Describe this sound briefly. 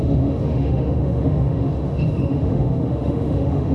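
Steady running rumble of a train in motion, heard from inside a passenger carriage. Faint short high squeaks come through now and then.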